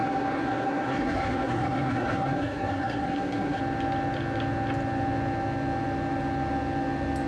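Steady electrical hum from the idle CNC router, with light metallic clicks as the spindle's collet nut and cutter are undone by hand.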